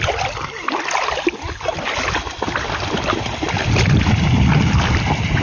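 Shallow seawater sloshing and lapping around wading legs, with small irregular splashes. A low rumble swells in about three and a half seconds in, making the sound louder toward the end.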